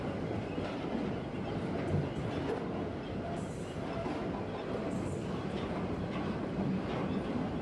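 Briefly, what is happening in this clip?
Freight train of loaded double-deck car-carrier wagons rolling past close by, its wheels rumbling and clattering on the rails in a steady, loud stream.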